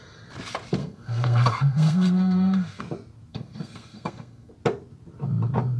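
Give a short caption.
A man humming two short phrases of held notes that step upward in pitch, with a few sharp clicks of wires and connectors being handled at a car's fuse box in between.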